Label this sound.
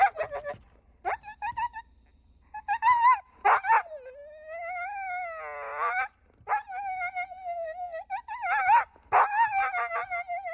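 dog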